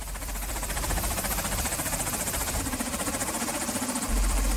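UH-60 Black Hawk helicopter running on the ground with its rotors turning: a steady turbine and rotor noise with a fast flutter, and a deeper rumble that jumps louder about four seconds in.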